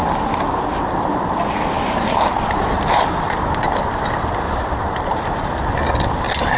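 A steady low outdoor rumble, with a few light knocks and scrapes, two of them more distinct about two and three seconds in, as a hooked sheepshead is worked into a landing net against a concrete seawall.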